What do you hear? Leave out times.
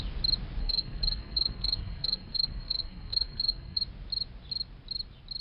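Cricket chirping.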